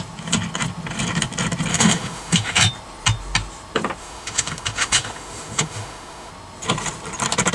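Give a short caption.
Small metal hardware being handled and fitted by hand: a series of clicks and clinks from nuts, washers, bolts and a steel linkage rod going onto a crank arm.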